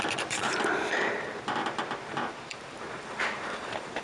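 Light clicks and rustling, thickest in the first second or so, with one sharp click a little before three seconds in.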